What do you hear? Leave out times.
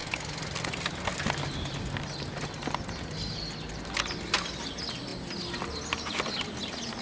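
Bicycle rolling over a tiled pavement, rattling with irregular clicks and knocks as it crosses the tile joints and kerb, over a low steady hum.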